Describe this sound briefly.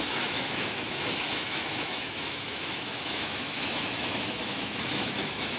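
Freight train of flat wagons loaded with steel coils rolling past, wheels rumbling and clattering on the rails.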